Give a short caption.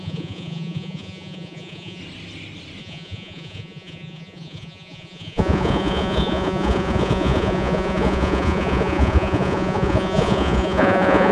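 Edited ambient sound.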